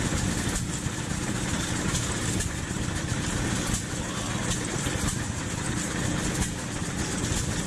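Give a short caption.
Old stationary gas engines running at an engine display, a steady mechanical clatter.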